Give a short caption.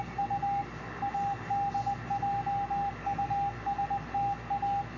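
Morse code (CW) from W1AW's code practice transmission on 3581.5 kHz, heard through a shortwave receiver: a single steady-pitched beep keyed on and off in quick dots and dashes, over a background of radio hiss.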